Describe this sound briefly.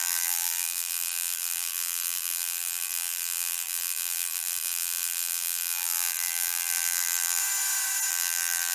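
Circular saw mounted under a saw table running steadily.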